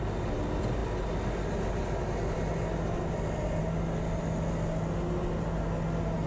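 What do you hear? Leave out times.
Heavy tow truck's engine running at a steady idle: a constant low hum that holds one pitch.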